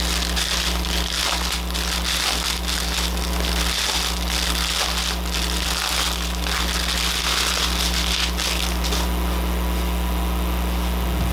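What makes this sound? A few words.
plastic bags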